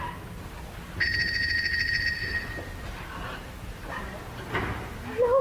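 A telephone ring: a bright, rapidly pulsing ring lasting about a second and a half, after the orchestra falls away. Near the end a woman's voice gives a short wavering sung note.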